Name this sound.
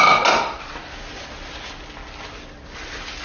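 bowl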